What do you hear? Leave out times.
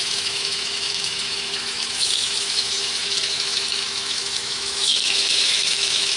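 Marinated fish pieces sizzling as they are laid into hot mustard oil in a flat pan.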